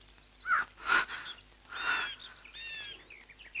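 Birds calling in short chirps and whistled notes, several in quick succession in the second half, with one brief breathy sound about a second in.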